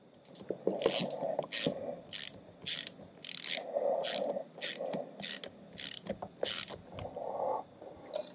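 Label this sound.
ratchet wrench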